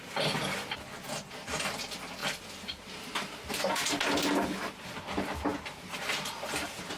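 Loose stones clattering, knocking and scraping as rock is shifted by hand in a narrow cave passage while digging. The knocks come irregularly, with a busier cluster about three and a half seconds in.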